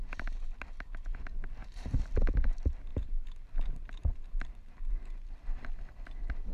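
Footsteps on a sandy dirt trail with dry grass brushing against clothing and gear, an irregular run of knocks and thumps, the heaviest about one and a half seconds in.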